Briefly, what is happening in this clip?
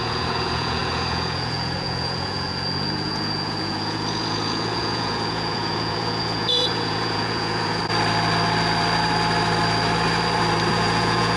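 Compact tractor engine running steadily as the tractor, on cage wheels with a levelling board, works a flooded rice paddy.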